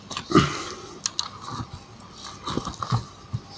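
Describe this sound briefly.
Pliers gripping and working the steel can of an AA alkaline battery to peel it open, giving faint, irregular crunching, scraping and clicks with the rubbing of gloved hands.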